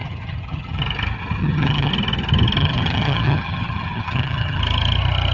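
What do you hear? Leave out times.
Ford 6610 tractor's four-cylinder diesel engine running under load while it pushes soil with a front blade.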